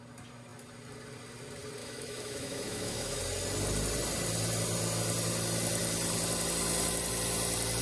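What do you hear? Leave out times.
Bench-top golf shaft cutting machine starting and running as a taped graphite golf shaft is cut.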